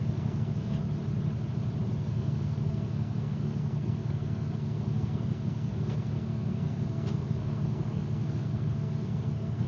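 Motorboat engine running steadily under way, a constant low drone, with a few faint ticks over it.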